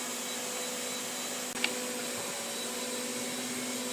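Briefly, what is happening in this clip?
Spindle moulder (wood shaper) running with a steady hum, its cutter head cutting into a red hardwood plank.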